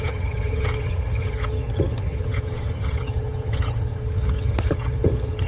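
Cows grazing close by, tearing and chewing grass: irregular crisp tearing and crunching clicks, with one sharper snap near the end. A faint steady hum runs underneath.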